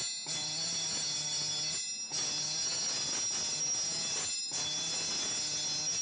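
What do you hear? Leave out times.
Pneumatic dot-peen marking machine's stylus hammering rapidly into a cast metal part as it punches out characters, a loud, steady high-pitched buzzing whine.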